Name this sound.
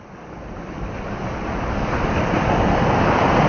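ocean waves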